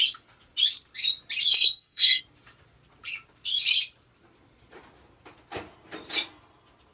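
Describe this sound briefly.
Peach-faced lovebird chirping: short, high-pitched chirps, singly or in quick pairs, about twenty in all.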